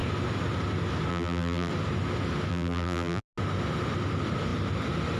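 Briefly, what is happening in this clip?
Steady drone of the car ferry Joy Star's engines and machinery during berthing, heard on deck, with a constant whine over a low hum.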